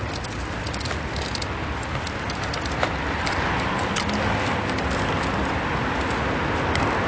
Wollankstraße, Soldiner Kiez, Wedding, Berlin, Deutschland - Wollankstraße 61, Berlin - Walking frame on cobble stone
Eine ältere Dame mit Hund schiebt ihren Rollator über die Pflastersteine - an der Hundeleine baumelt ein kleiner Metallring, der über den Stein schleift und dabei ein klingelndes Geräusch verursacht.